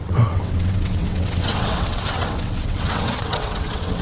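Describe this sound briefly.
Dry, dead daylily stems rustling and crunching in a few irregular bursts as handfuls are grabbed and pushed around in a plastic wheelbarrow.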